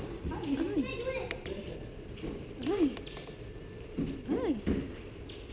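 Indistinct voices in an echoing hall, with short pitched calls that rise and fall, three of them, about a second apart to two seconds apart.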